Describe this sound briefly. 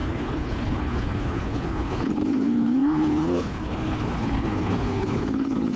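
Two-stroke dirt bike engine being ridden hard, its pitch climbing and falling again and again as the throttle is worked and gears change.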